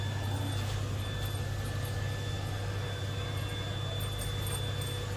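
A steady low hum, with fainter steady high-pitched tones above it.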